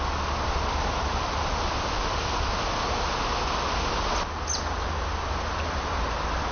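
Steady rushing of a river's flowing water, with a low wind rumble on the microphone. Two brief high chirps sound about four and a half seconds in.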